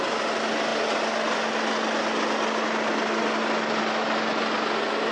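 Steady street noise with a low, even hum of an idling engine.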